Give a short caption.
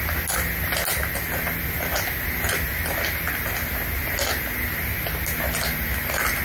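Irregular small metal clicks and light taps from an Allen key turning the bar-mount bolt of an electric pole saw and its loose saw chain being handled.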